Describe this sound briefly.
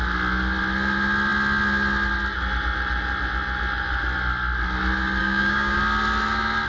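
Sport motorcycle engine running hard at speed on a circuit, with wind rushing over the microphone.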